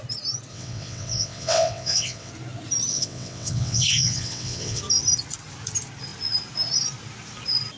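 Budgerigars chirping in short, high calls scattered throughout, with a few brief scrapes in between.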